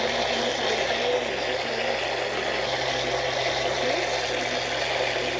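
Countertop blender with a glass jar running steadily on low speed, whirring through a liquid mixture of ground rice and milk with a constant low hum.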